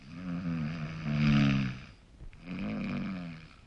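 A man snoring heavily in his sleep: two long, rasping snores, the first longer and louder than the second.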